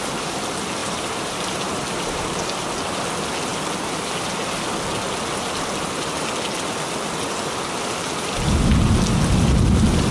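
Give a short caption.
Steady rain hissing down.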